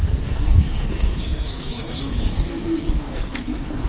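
A few short, high bird chirps in the background over a low, steady rumble of room noise.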